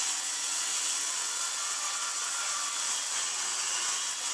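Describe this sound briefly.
Corded circular saw fitted with a framing blade set to 3/4-inch depth, ripping along the grain through an oak hardwood floor plank: a steady high whine with the rasp of the cut, held at even speed.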